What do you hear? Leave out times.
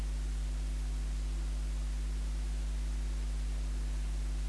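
Steady low electrical mains hum, a constant buzz with no change in level.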